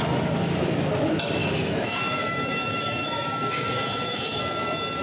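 Street-stall bustle of traffic, voices and clinking steel. About two seconds in, a high squeal made of several steady tones at once starts and holds for about three and a half seconds before cutting off.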